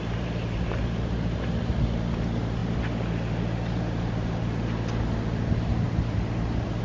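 Steady low hum of a running machine, unchanging throughout, with a few faint short ticks.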